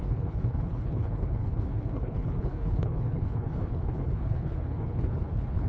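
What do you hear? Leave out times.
Steady, deep road noise inside a car's cabin at highway speed: tyre roar and engine drone, even throughout.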